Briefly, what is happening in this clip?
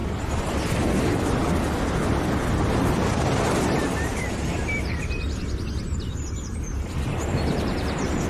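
Nature ambience used as a background track.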